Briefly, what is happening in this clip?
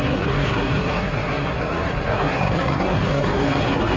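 Motorcycle engine running at road speed, heard through steady wind rush on a helmet-mounted camera.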